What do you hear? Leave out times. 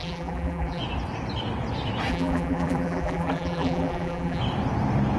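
Small birds chirping on and off over a low steady hum.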